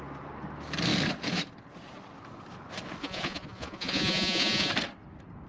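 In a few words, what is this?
roll-up door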